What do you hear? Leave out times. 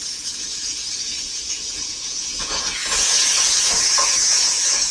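Ground beef sizzling in a hot cast iron skillet, a steady hiss.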